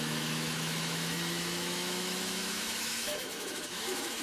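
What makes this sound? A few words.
car engine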